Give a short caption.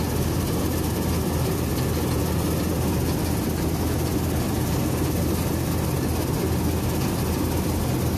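International Harvester 321 combine harvester at work cutting wheat, heard from the operator's seat. Its engine and threshing machinery make a loud, steady drone with a deep hum underneath, unchanging throughout.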